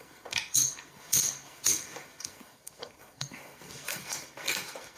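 Casino chips clicking against each other and playing cards being handled on a felt blackjack table: a handful of sharp, irregular clicks.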